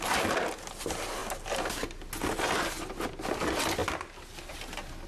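Cardboard box and plastic toy house scraping and rustling as the house is worked out of its packaging, in a run of rough scrapes with a few louder ones.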